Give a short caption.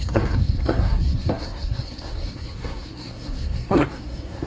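Cicadas singing in a steady, finely pulsing high chorus, over footsteps on a dirt and gravel path.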